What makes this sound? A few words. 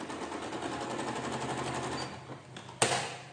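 sewing machine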